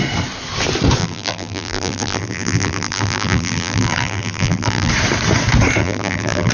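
A crowd of golden hamsters scrabbling and jostling on newspaper bedding: irregular rustling, scratching and small knocks, many a second.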